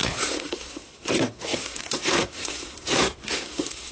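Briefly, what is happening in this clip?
Slime being pressed and kneaded by hand, a dense, irregular run of sticky pops and crackles.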